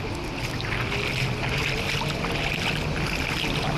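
Footsteps splashing and wading through shallow floodwater on a street, in quick irregular splashes that grow busier after about a second, over a faint low hum.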